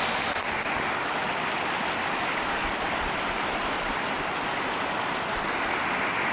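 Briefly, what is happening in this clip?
Steady rushing of water.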